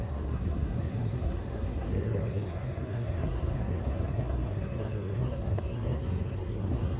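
A steady, high, continuous chorus of insects such as crickets, over a low steady outdoor rumble.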